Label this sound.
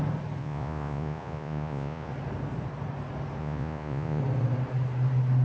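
vehicle engine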